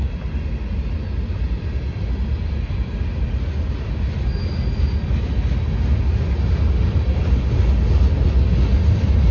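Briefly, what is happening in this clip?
Freight train cars rolling past on the near track.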